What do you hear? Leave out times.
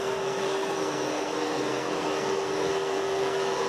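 Fiat 500e's electric A/C compressor running with a steady whine over a rush of air, cooling the traction battery while the cabin HVAC is off.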